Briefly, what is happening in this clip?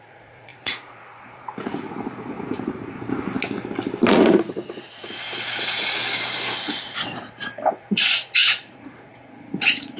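A lighter clicks.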